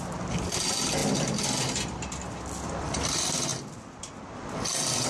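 A motor runs steadily with a low hum, under several short scraping, rubbing noises as wooden timbers are handled and slid on the steel grate.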